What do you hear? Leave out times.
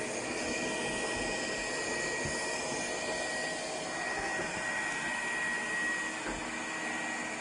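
Canister vacuum cleaner running steadily, its motor giving a high steady whine over the rush of air.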